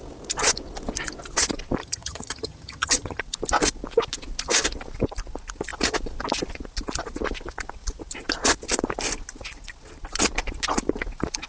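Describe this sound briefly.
Close-miked eating of soft mousse and cream cake: wet mouth sounds.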